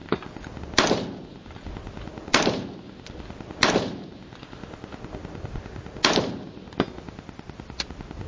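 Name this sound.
rifle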